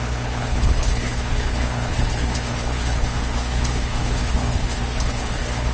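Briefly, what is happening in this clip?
Computer mouse clicking a few times, faint and irregular, over a steady low hum.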